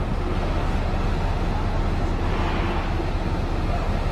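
Steady low rumble aboard a river cruise ship sitting in a lock chamber, with a short hiss swelling about two and a half seconds in.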